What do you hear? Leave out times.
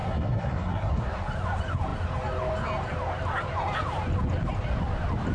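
Wind buffeting the microphone, with quick rising and falling warbling tones running over it.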